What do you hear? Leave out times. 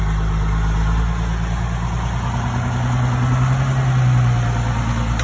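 Cummins 5.9-litre inline-six turbo diesel of a first-generation Dodge pickup running as the plow truck drives.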